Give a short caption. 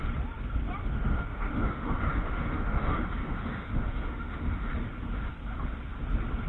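Wind buffeting the microphone, with water washing along the hull of a sailing canoe under way.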